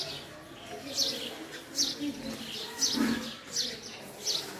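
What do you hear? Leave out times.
Small birds chirping.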